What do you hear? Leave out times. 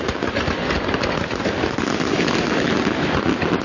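Fireworks display: a dense, unbroken barrage of aerial shell bursts, many bangs and crackles overlapping.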